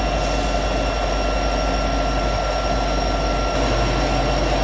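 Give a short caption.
EMD SD70ACE diesel-electric locomotive at high idle, its 16-cylinder EMD 710 two-stroke prime mover running steadily.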